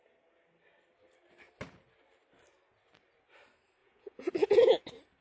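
A single dull thump about two seconds in, then a loud burst of a person's laughter near the end.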